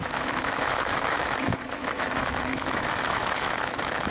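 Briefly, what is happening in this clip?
Bicycle riding over a rough dirt and gravel track, picked up by a camera on the handlebars.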